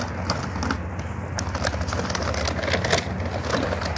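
A steady low rumble with many light, scattered clicks and taps over it.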